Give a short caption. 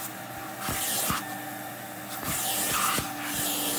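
Hot-water carpet extractor running with a steady motor whine, its clear upholstery tool sprayed and pulled across a fabric couch cushion in repeated passes, each a loud rush of suction hiss.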